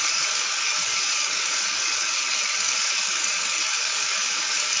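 A steady hiss like static or white noise, even and unchanging, that cuts off abruptly at the end.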